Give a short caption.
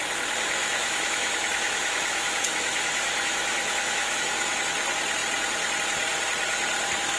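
Band sawmill running steadily: a continuous machine drone with a couple of high, steady whining tones, no change in speed or load.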